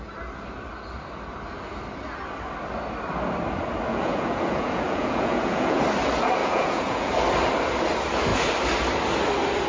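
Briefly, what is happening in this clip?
A Keio Line electric train pulls into an underground subway platform.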